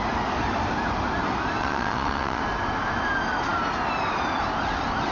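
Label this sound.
siren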